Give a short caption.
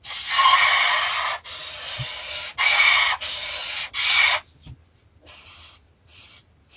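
Black felt-tip marker rubbing back and forth on paper while shading in a large area.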